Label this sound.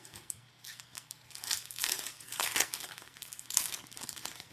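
card pack wrapper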